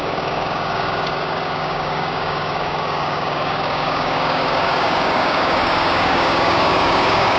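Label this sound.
engine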